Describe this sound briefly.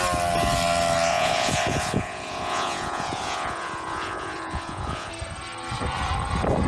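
Engine and propeller of a Sportster 60 RC model airplane droning in flight.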